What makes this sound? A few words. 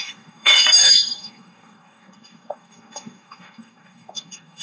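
lug nuts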